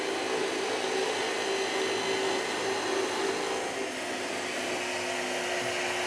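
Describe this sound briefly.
Shop vacuum running steadily, sucking through a drill-press dust-extraction attachment, over a bench drill press running and boring into a wood block.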